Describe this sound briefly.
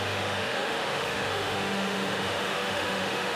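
Two tractors' diesel engines, a Preet and a Hindustan, running flat out under heavy load as they pull against each other in a tug-of-war. The engines hold a loud, steady drone at an even pitch, straining against the chain.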